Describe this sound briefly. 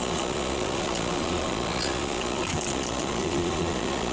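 Refrigerator compressor running with a steady hum.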